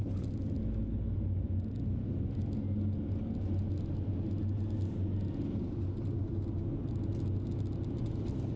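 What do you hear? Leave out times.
Minibus engine and road rumble heard from inside the cabin while driving, steady and low, with a light click or rattle now and then.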